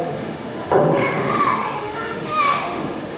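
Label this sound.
child voice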